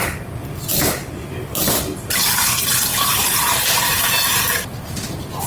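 Kitchen knife slicing through a red onion onto a plastic cutting board, four cuts a little under a second apart. Then a kitchen tap runs into a bowl in the sink for about two and a half seconds as the onion slices are rinsed.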